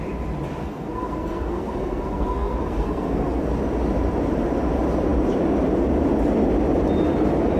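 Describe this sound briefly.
Old resistor-controlled 2000-series Seoul subway train running along the platform, its wheel and motor rumble growing steadily louder, with a faint steady whine.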